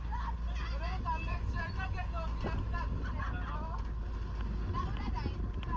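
Steady low rumble of an open-sided tour truck driving along a dirt road, with passengers' voices over it.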